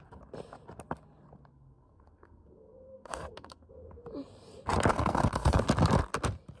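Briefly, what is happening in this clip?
Thin, cracked clear plastic bucket with a stone inside being handled and rattled, crinkling and crackling.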